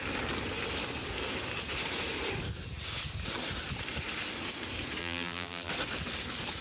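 Mountain bike ride noise on a muddy trail: a steady rush of wind and rolling tyres, heaviest in the low end, while the rider pedals hard to get over a feature.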